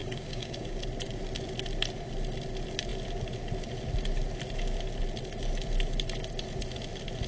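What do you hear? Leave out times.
Underwater ambience heard through a waterproof camera housing: a steady low hum with a constant faint tone, peppered with scattered small clicks and crackles, and a few louder ticks.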